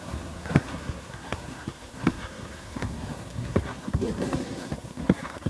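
Ski touring stride uphill in fresh snow: skis on climbing skins shuffling forward, with irregular knocks and clicks about one or two a second from the gear and pole plants.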